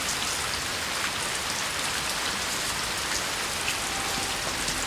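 Heavy rain pouring down steadily: a dense, even hiss flecked with many small drop ticks.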